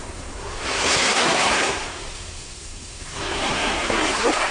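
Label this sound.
ocean waves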